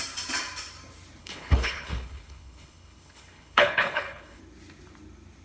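Household knocks and rustling at a countertop. There is a brief rustle, then a heavy thump about two seconds in and a sharper knock near four seconds.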